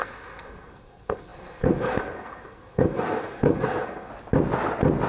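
Rifle shots from a semi-automatic competition rifle fired in a string, mostly in pairs about half a second apart, each shot followed by a short echoing tail.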